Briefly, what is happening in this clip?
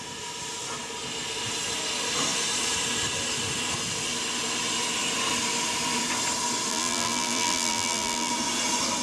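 BR Standard Class 4 4-6-0 steam locomotive No. 75029 starting away with a train. A steady, loud hiss of steam.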